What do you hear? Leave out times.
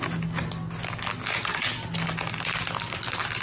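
Gummy candy packaging crinkling and rustling irregularly as it is handled.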